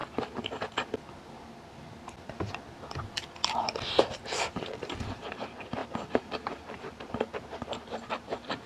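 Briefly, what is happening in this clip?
Mouth chewing japchae (glass noodles with vegetables and rice): a rapid, continuous run of wet clicks and smacks.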